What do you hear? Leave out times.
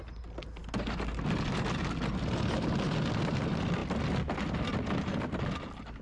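Knocks and clatters as a STIHL RMA 443 C battery lawn mower is lifted out of a van.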